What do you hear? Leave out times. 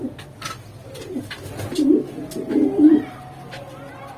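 Domestic pigeons cooing.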